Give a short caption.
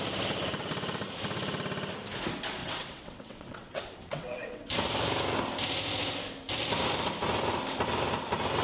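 Airsoft electric guns firing in rapid full-auto bursts, strings of fast clicks broken by short pauses.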